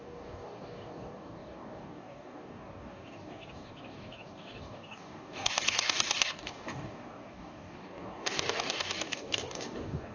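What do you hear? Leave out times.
Airsoft electric guns firing full-auto, each burst a rapid string of sharp clicks.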